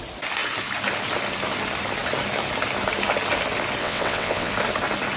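Batter-coated chicken legs and thighs deep-frying in hot oil: a steady sizzle with dense small crackling pops.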